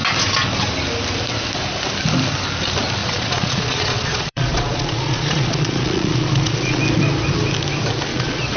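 Whole fish sizzling on a wire grill rack over glowing charcoal, with metal tongs clicking sharply against the rack as the fish are turned. About halfway through, a steady low hum comes in, with a short run of faint bird chirps.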